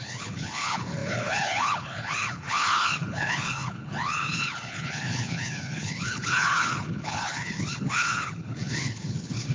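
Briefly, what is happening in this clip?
A 5-inch FPV racing quadcopter on 4S with Hyperlite 2207 2522 kV motors, its motors whining as it laps. The pitch rises and falls with each throttle change, with a low rumble of prop wash underneath.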